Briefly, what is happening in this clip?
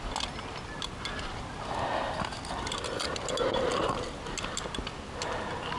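Metal climbing gear (cams and carabiners on a harness rack) clinking and clicking irregularly as a climber moves up a granite slab, with a few short effort sounds from the climber's voice.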